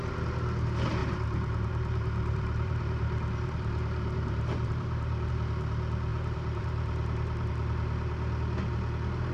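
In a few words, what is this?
backhoe engine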